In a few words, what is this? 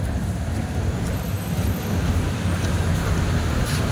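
motorcycle engine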